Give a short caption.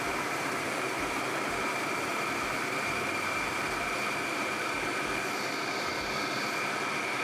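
Mitochiba electric food chopper running at a steady high speed, its blades whirring as they chop red bird's-eye chilies, shallots, garlic, kaffir lime leaves and kencur dry, with no water added, into a coarse spice paste.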